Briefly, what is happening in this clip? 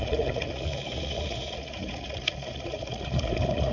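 Muffled underwater water noise through an action camera's waterproof housing.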